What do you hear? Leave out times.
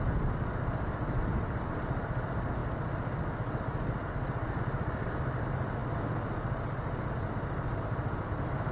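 Steady city road traffic: a constant low rumble of passing engines and tyres with no breaks.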